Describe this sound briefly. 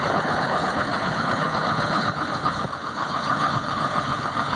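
2011 John Deere 7230 tractor's six-cylinder diesel engine running steadily while the tractor is driven around, its level staying fairly even throughout.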